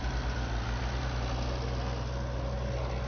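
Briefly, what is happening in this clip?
Heavy earthmoving machine's diesel engine running under load in a continuous low drone. Its pitch shifts a few times as the engine works harder and eases off, with a faint steady high whine above it.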